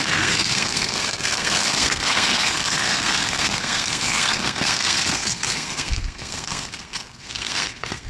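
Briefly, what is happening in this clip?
Dry fallen leaves crackling and rustling as a hand pushes through the leaf litter and picks a porcini mushroom.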